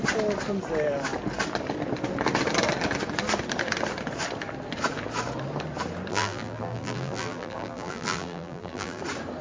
collection of money
guy collecting money for starving circus animals.
recorded nov 17th, 2008.